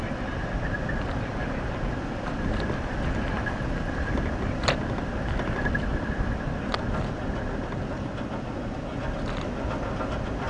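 Jeep Wrangler driving along a dirt trail: steady engine and tyre noise, with a couple of sharp knocks about four and a half and six and a half seconds in.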